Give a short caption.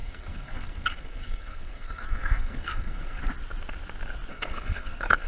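Crampons and gloved hands crunching and scraping on hard snow and ice in scattered short clicks, over a low rumble of wind on the microphone.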